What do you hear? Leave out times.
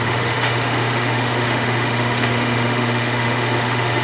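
Steady low hum with an even background hiss.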